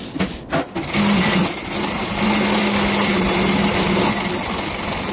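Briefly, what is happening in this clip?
Industrial straight-stitch sewing machine running at a steady speed, stitching around the edge of a lining and facing laid together.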